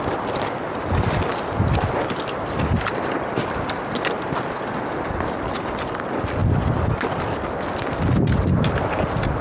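Mountaineering boots stepping on rocky ground, with irregular soft thuds and the sharp clicks of trekking-pole tips striking rock.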